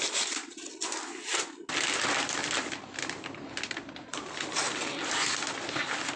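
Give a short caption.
Thin plastic sheet crinkling and rustling as it is handled and spread over shaped donut dough, a continuous run of crackles.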